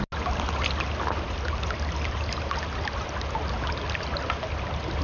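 River water running and trickling steadily, with a few faint clicks.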